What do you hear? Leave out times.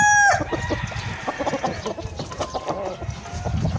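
Pavlovsk roosters crowing.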